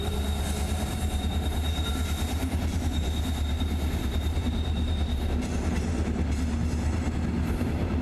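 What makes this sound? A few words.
diesel train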